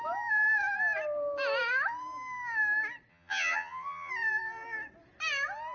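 Grey puppy howling: about four long, wavering howls in a row with short breaks, the pitch sliding up and down within each.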